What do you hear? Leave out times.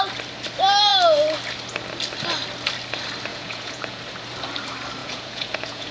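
Pool water lapping and trickling around an inner tube.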